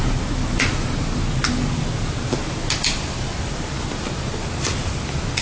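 Scattered sharp little clicks, about six spread over several seconds, as fingers squeeze and knead a jumbo apple-shaped slow-rising foam squishy, with a faint low hum underneath.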